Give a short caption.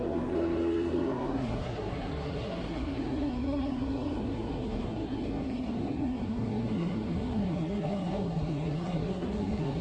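Aprilia RSV4 1000 RF's V4 engine at speed on a lap.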